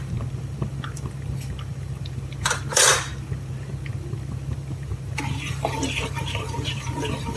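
Cumin seeds frying in hot ghee in a nonstick kadai over a steady low hum, with one sharp knock about three seconds in. From about five seconds a wooden spatula stirs the seeds and the sizzle turns into a busier crackle.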